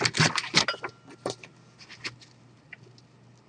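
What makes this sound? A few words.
paper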